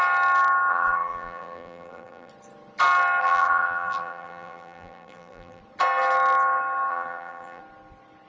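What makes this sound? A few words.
bells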